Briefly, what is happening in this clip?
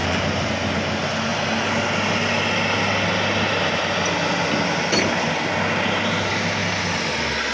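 Crawler excavator's diesel engine running steadily at close range.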